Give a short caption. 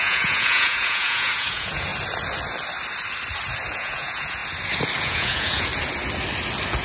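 Thick-cut pork belly sizzling on a hot grill plate.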